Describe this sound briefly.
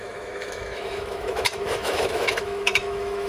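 Electric skateboard's dual 5055 280KV brushless motors running with a steady, even-pitched whine.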